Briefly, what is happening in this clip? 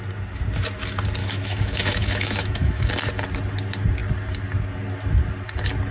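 Hands at a modelling workbench: tissue paper rubbing and crinkling in irregular rustling spells, and small plastic parts and tools clicking as they are handled, over a steady low hum.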